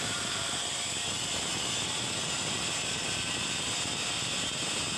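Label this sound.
wall chaser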